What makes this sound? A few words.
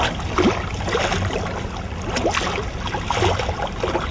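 waves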